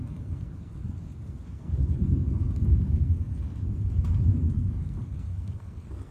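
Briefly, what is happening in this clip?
Thunderstorm.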